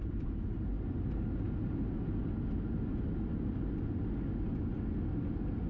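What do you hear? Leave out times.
Cabin noise of a Boeing 737-800 on its landing roll: a loud, steady rumble from the wheels on the runway and the engines.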